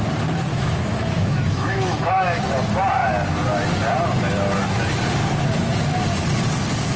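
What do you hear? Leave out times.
Several demolition derby cars' engines running and revving together.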